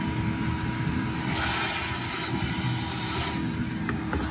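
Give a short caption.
Vacuum cleaner motor running steadily with a constant whine, sucking leftover water out of a drained hot tub.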